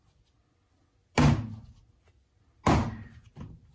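Two dull thuds about a second and a half apart as a rolled clay coil is thrown down onto the worktable.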